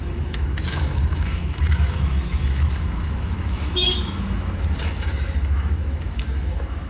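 Light clicks and taps as a plastic phone midframe and small parts are handled and set down on a silicone repair mat, over a steady low background rumble. A brief high tone sounds about three and a half seconds in.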